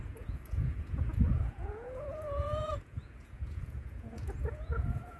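Brown laying hens calling: a short call near the start, a long drawn-out call that rises and then holds about two seconds in, and another long call from about four and a half seconds in. A low rumble comes and goes underneath.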